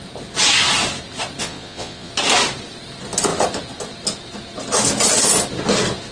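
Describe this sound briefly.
An irregular run of short scrapes, knocks and clatters as tools and objects are handled and set down on a workbench.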